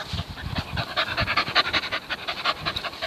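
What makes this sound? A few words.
dog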